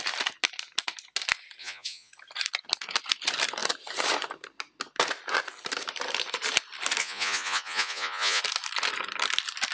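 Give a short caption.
A silicone spatula scraping and pressing shortcrust dough in a glass bowl.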